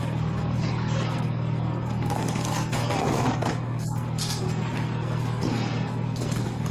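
A utility knife slits the packing tape on a large cardboard box, giving irregular scraping and crackling of tape and cardboard. A steady low hum runs underneath.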